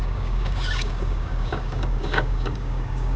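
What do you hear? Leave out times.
A motor running steadily with a low hum, with a few scattered clicks and knocks over it.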